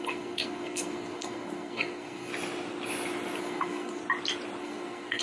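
Close wet mouth sounds of a person eating jajangmyeon noodles in black bean sauce: slurping noodles in, then chewing with a string of short, sharp smacks and clicks.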